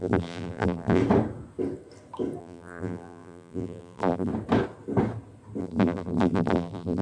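Repeated wet slaps and knocks, a couple a second with a lull in the middle, as soaked fish swim bladders are lifted from a basin of water and laid down on a sheet-metal table top.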